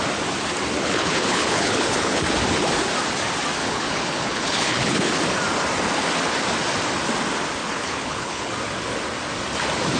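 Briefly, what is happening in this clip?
Small surf breaking and washing in the shallows.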